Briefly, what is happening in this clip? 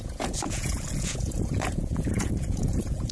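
Sea water sloshing and slapping against the side of a small fishing boat, with a low rumble that builds, several short sharp knocks or splashes, and a faint steady hum underneath.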